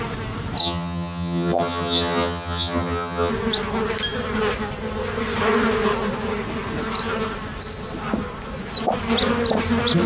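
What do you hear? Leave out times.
Two-day-old chicks peeping in many short high chirps, a Brahma hen clucking low, and insects buzzing steadily. Sharp taps are scattered throughout.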